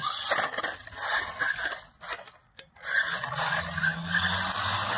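Small 1/16-scale RC truck running fast over rough asphalt, a steady hiss of tyres and drivetrain. A few sharp clacks of the truck hitting the ground come about two and a half seconds in, then a brief lull before it runs again.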